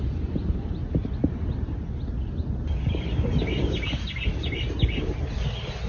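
Low, steady outdoor rumble of wind and surf, with small birds chirping. The chirps are faint at first, then a quicker run of chirps comes about two and a half seconds in.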